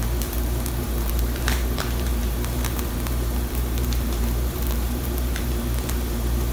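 Steady low hum with a few faint clicks, under quiet piping of whipped cream from a pastry bag.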